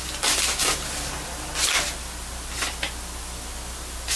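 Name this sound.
paper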